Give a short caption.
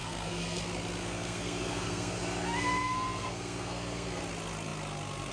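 Swaraj 963 FE tractor diesel engines running hard and steady, pulling under heavy load in a tug-of-war.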